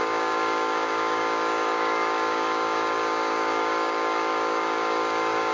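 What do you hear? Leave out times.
21-gallon Central Pneumatic air compressor running steadily at an even pitch, its pump filling the tank while the pressure climbs toward the pressure switch's cut-out at just over 100 psi.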